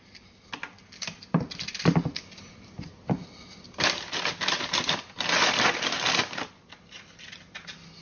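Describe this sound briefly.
Light clicks and taps of vanilla wafer cookies being handled and set down on a pudding layer in a glass baking dish.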